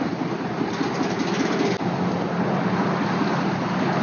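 Pickup truck engine running steadily at low speed, a continuous rumble, with a light rapid ticking about a second in.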